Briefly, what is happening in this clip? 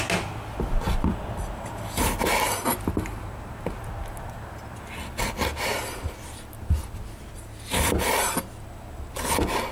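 Chef's knife cutting bell pepper and cherry tomatoes on a wooden cutting board: irregular sharp knocks of the blade on the board and short slicing and scraping sounds, with pauses between.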